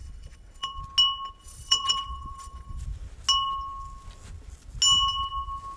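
A small hanging metal bell struck by hand about six times at an uneven pace, each strike ringing on in one clear tone for up to a second.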